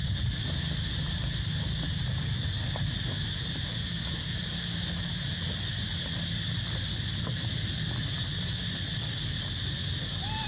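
A steady, high-pitched insect drone, typical of a cicada chorus, with one short rising-and-falling chirp near the end.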